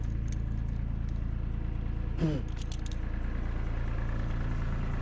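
Kobelco mini excavator's diesel engine idling steadily just after a cold start at about −10 °C, left running to warm the hydraulic oil. About two and a half seconds in, a brief falling sound cuts across it.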